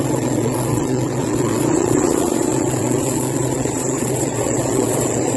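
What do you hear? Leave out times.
Motorcycle tricycle engine running steadily while riding along a flooded street.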